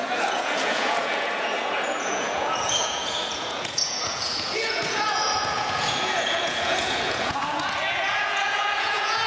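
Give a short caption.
Futsal match play in a sports hall: a ball being kicked and bouncing on the court floor again and again, with players' shouts and calls, all echoing in the large hall.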